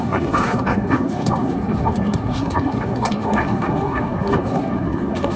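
A flock of chickens clucking, with short calls repeated over and over.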